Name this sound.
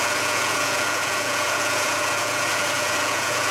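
milling machine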